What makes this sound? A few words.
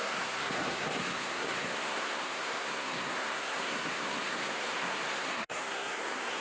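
waterfall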